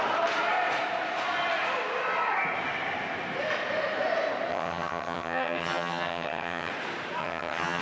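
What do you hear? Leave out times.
Ice hockey game in play: many overlapping voices of spectators and players calling out, with sharp clacks of sticks and puck and several slams against the boards.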